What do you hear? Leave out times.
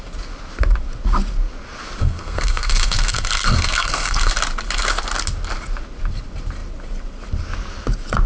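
Trading cards being slid through and handled: papery rustling and crinkling in two stretches.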